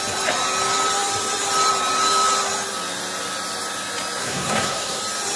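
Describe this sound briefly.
A Shark bagless upright vacuum cleaner running steadily with a constant whine.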